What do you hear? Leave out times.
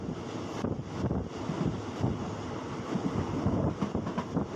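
Loud, steady rush of wind buffeting the microphone at a moving passenger train's window, with the train's running noise underneath.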